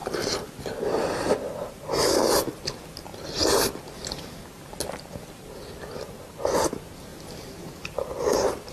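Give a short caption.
Close-up eating sounds of food taken with chopsticks from a pot.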